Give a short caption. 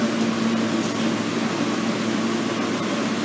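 An R160B New York City subway car running between stations, heard from inside the car: a steady rushing noise with a low, even hum underneath.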